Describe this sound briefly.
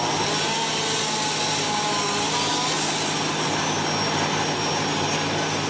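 Tracked excavator's diesel engine running steadily at an even pitch.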